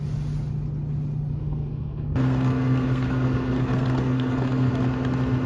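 A steady low mechanical hum over a wash of noise, which changes abruptly about one and a half seconds in to a louder, noisier hum with a second, higher tone.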